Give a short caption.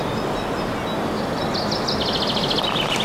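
A small songbird singing three short phrases of quick, repeated high notes, one ending in a fast trill, over a faint steady outdoor hiss.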